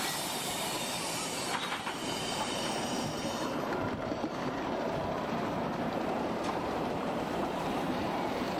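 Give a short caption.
Victorian Railways K-class steam locomotive K163, heard at close range: a loud, steady mechanical noise with hissing.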